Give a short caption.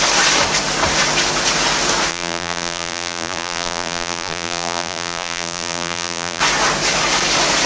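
Cloth rustling and swishing as a men's obi sash is wrapped around the waist and pulled snug over a silk komasha kimono, with many small brushes and ticks of fabric throughout.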